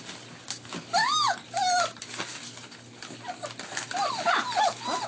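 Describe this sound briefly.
Three-week-old German Shepherd puppies crying in quick runs of short, high yelps and whines, in several bursts with quiet gaps between.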